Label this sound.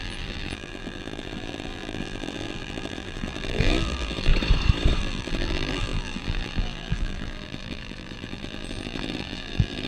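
motorcycle engine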